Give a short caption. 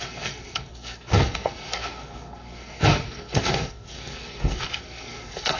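Irregular knocks and clicks of handling as a beef joint is tied with butcher's twine on a metal baking tray.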